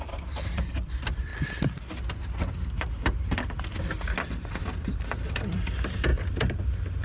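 Irregular clicks and plastic rattles from a wiring-harness connector and loose wires being handled and plugged back together, over a steady low rumble, with a few sharper clicks standing out.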